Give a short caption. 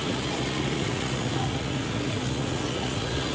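Steady engine drone of vehicles and aircraft on an airport apron.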